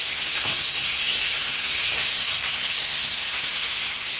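Marinated chicken tikka pieces frying in hot oil in a pan, a steady sizzle. The chicken is nearly cooked through and is browning.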